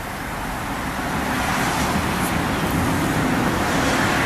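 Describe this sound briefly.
Road traffic passing.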